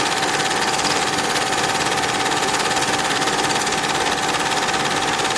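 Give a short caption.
Steady mechanical whirr with a constant whine, unchanging throughout: the running noise of a film projector rather than the trains on screen.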